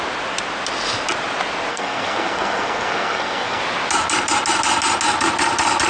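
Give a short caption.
Sharp metallic clicks and rattles of a steel knife knocking and running across the wires of a hinged wire grill basket, in several scattered clusters.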